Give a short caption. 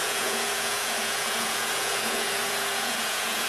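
Electric hand mixer running steadily, its beaters whisking batter in a stainless steel bowl: a steady motor whine over a hiss.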